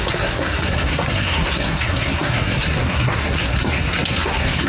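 Steady rain falling, with many small drops tapping close by.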